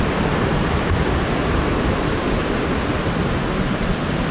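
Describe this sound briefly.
Low, steady rush of the Elk River and its falls, an even hiss that does not change.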